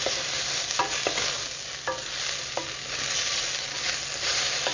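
Diced potatoes, celery, carrots and onions sizzling in hot canola oil in a saucepan as a wooden spoon stirs them. A few short scrapes of the spoon against the pan come through the steady sizzle.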